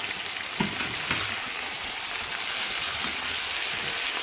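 Chicken, fried elephant foot yam, garlic and green chillies sizzling in a frying pan as they are stirred with a spatula, with a couple of light knocks of the spatula against the pan about a second in.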